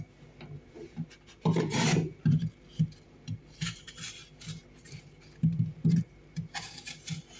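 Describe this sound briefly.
Chef's knife cutting through a peeled apple and knocking on a wooden cutting board.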